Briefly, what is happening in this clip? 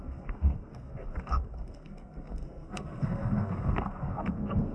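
Scuba diver breathing underwater through a regulator.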